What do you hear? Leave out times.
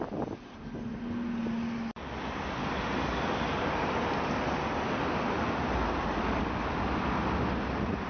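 Street traffic noise with wind gusting on the microphone.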